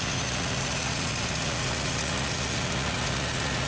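A vehicle engine running at a steady speed to drive an under-hood alternator welder, with the hiss and crackle of an arc cutting through a steel axle shaft gear.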